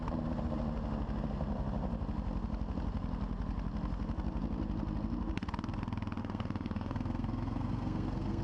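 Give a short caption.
CCM R30's 644 cc single-cylinder engine running under way, with wind rushing over the mounted camera.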